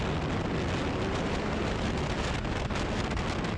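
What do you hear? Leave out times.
Kawasaki Z900's inline-four engine running under way.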